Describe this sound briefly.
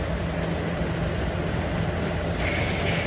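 Steady low mechanical hum of workshop machinery, with a few faint clicks and short hisses.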